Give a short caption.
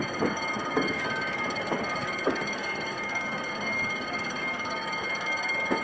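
Passenger train coaches rolling slowly past as the train pulls into the station, with a steady high-pitched squeal holding throughout and occasional knocks from the wheels.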